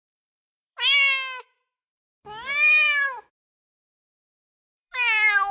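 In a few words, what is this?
cat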